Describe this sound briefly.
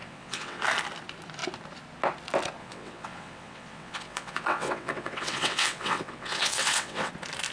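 Yellow floam slime, packed with tiny foam beads, being poked, pulled and stretched by hand: scattered crackles and a few louder pops.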